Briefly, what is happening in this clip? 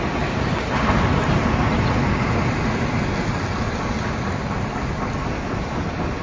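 Steady outdoor background rumble with no distinct events.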